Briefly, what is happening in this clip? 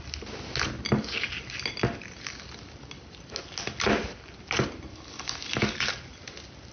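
Hands squishing, stretching and folding thick slime loaded with clay, sprinkles and sequins.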